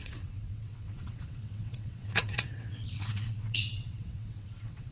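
A few faint, sharp clicks and a light scrape of metal camp cookware being handled as the lid of the muffin pot is lifted to check the bake.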